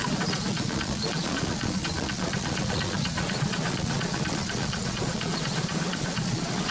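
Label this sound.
ticking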